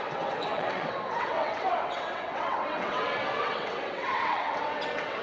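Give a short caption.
A basketball being dribbled on a hardwood gymnasium floor during play, with a crowd of spectators calling and talking in the big, echoing gym.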